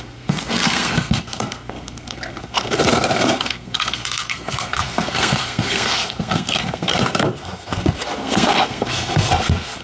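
Cardboard shipping box being opened by hand: the packing tape slit with a blade, then the box shifted and its flaps pulled back. An irregular run of scraping, rustling and crinkling with small knocks.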